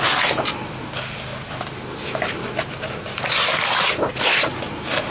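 Thick colouring-book pages being turned by hand, the paper rustling in two bursts: one at the start and a louder one about three and a half seconds in, with light paper ticks between.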